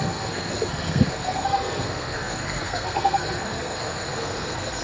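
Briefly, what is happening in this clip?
Steady high-pitched insect drone.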